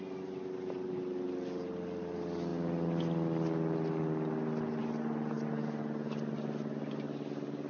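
A motor's steady drone passing by. It swells to its loudest about three seconds in, and its pitch slowly slides down as it passes.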